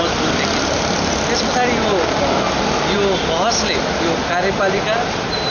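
Steady road traffic noise from passing cars, a van and motorcycles on a street below, with a man's voice speaking over it.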